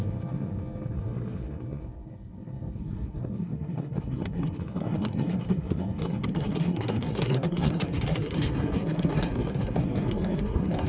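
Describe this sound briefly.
Christ Evolution tunnel car-wash brushes scrubbing over the car with water spraying, heard from inside the car: a steady, loud wash noise with a dense patter of spray on the glass.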